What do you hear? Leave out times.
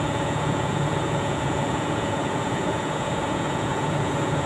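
Steady machinery drone with a low hum and several held tones, unchanging throughout, with no distinct knocks or starts.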